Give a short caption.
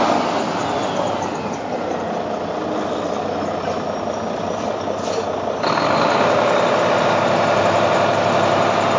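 Volvo VNM64T day-cab truck's diesel engine idling steadily.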